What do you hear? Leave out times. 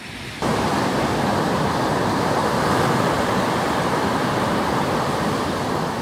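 Surf washing on a sandy beach as a steady rushing noise.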